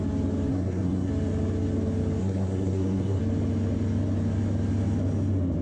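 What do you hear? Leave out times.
In-cabin sound of a Puma GTB race car's Chevrolet straight-six engine under full throttle.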